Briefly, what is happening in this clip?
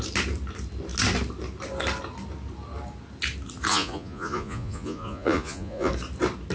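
Close, quiet eating sounds: crunching and chewing of raw cabbage, with crisp clicks of cabbage leaves torn by hand.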